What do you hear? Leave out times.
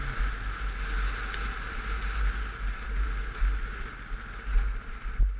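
Off-road vehicle engine running as it is ridden over sand dunes, its pitch rising and falling with the throttle, under heavy wind rumble on the microphone.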